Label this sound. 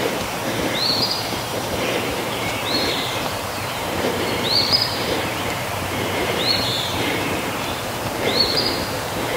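songbird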